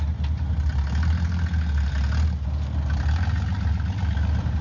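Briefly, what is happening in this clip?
Jeep engine running at low revs while it crawls over a rock pile, with a few sharp knocks.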